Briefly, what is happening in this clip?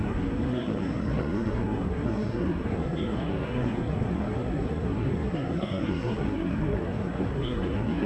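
Rainforest ambience.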